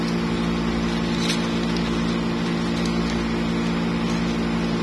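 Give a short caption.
Steady low machine hum, like a room fan or appliance motor running, with a few faint rustles of tissue paper.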